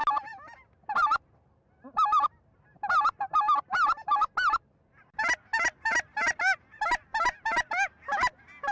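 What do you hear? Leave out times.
Geese honking: short, loud honks in clusters with brief gaps.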